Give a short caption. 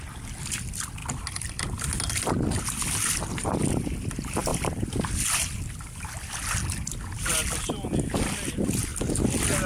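Wind buffeting the microphone, with the repeated splash of double-bladed kayak paddle strokes in choppy sea water.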